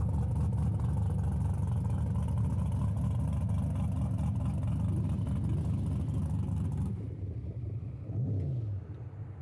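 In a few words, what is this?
truck engine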